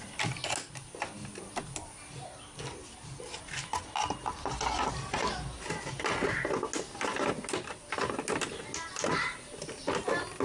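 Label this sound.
mirror cover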